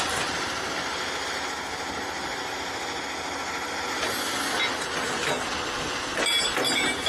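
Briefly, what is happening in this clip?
Caterpillar excavator's diesel engine running steadily.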